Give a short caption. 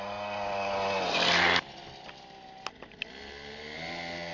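Small 50cc mini motorbike engine buzzing at high revs, first close up from on the bike.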